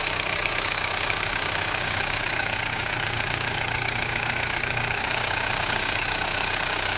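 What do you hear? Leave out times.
Mitsubishi Pajero's 2.8-litre 4M40 turbo-diesel idling hot, with a rattle from the engine that the owner suspects is the timing chain.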